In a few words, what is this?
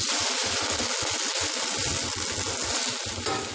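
frying pan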